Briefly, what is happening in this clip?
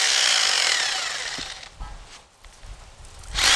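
Corded electric drill boring holes into a concrete slab, finishing the pilot holes to full depth. The motor whines steadily.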